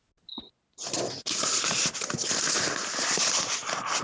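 Rustling, crackling noise picked up by a participant's microphone on a video call, starting about a second in, with small clicks in it.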